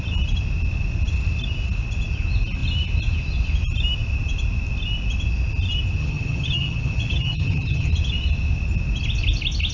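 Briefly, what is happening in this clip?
A steady, high-pitched insect trill with scattered short bird chirps over a low steady rumble.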